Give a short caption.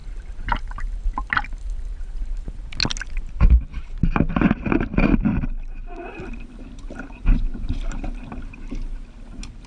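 Seawater sloshing and splashing around a kayak and a waterline camera that dips in and out of the sea, in irregular surges over a constant low rumble. A few sharp knocks sound against the hull.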